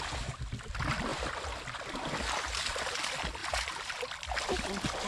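Shallow muddy water splashing and sloshing irregularly as hands and legs churn through it, grabbing at a fish by hand.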